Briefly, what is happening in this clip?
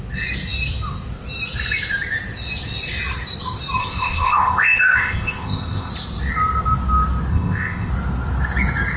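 Several birds chirping and calling in quick succession.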